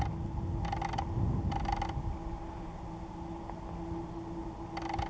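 Camera lens motor whirring in short bursts, four times, over a steady hum and low rumble of handling noise as the camera pans.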